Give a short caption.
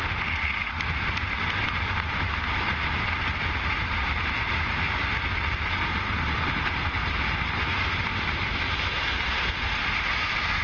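Steady, loud rush of freefall wind blasting across a skydiver's camera microphone.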